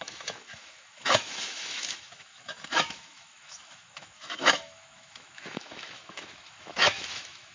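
A freshly sharpened egrek (pole-mounted sickle knife) cutting through young oil palm frond bases in five sharp, crunching strokes, about one every second and a half.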